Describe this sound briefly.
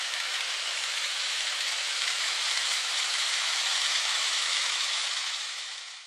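KATO N-scale E351 model train running on layout track.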